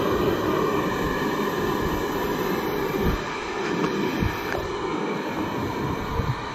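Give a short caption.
Handheld electric hair dryer running steadily, blowing on a wet dog's coat.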